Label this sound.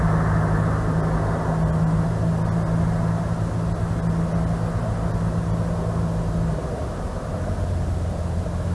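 engine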